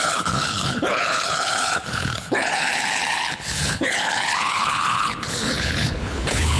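Deathcore harsh vocals, guttural growls and squeals in several phrases over sparse backing with the bass and drums dropped out. Near the end the full band crashes back in with heavy low guitars and drums for a breakdown.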